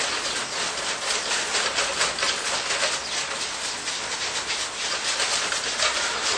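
Continuous rattling and clattering of wire-mesh cages as the farmed fur animals inside move about, a dense run of small clicks over a hissing background.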